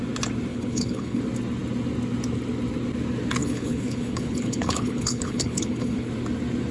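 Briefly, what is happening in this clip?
Water boiling in a pot of green beans over a steady low hum.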